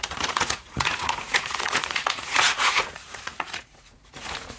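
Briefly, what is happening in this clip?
Clear plastic packaging bag and the paper cross stitch kit inside it crinkling and rustling as they are handled and the kit is slid out.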